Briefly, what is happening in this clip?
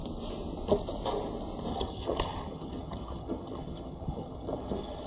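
Origami paper rustling and crinkling as fingers fold it and press the creases against a wooden tabletop.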